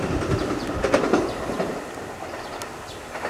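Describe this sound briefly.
Kintetsu Osaka Line train passing through the station without stopping.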